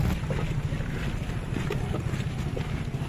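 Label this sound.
motorcycle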